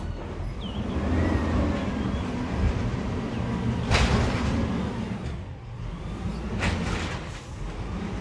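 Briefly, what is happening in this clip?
Natural-gas Peterbilt garbage truck standing with its engine running, the engine note swelling up several times as the hydraulics work.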